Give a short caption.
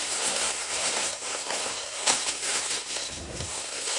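Plastic-sleeved cross-stitch kits rustling and crinkling as they are handled and filed into a plastic storage box.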